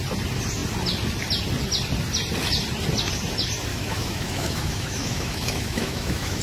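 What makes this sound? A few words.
bird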